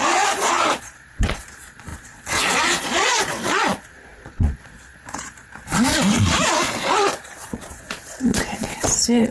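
Zippers of a large four-zipper pencil case being unzipped in several long strokes, one zipper after another, with a couple of sharp clicks between them.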